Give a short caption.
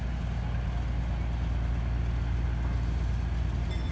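A railroad roundhouse turntable turning with a locomotive and a passenger coach on it: a steady low mechanical rumble.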